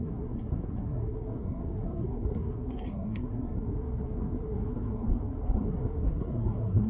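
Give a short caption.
Car driving, heard from inside the cabin: a steady low rumble of road and engine noise, with a few brief low thumps along the way.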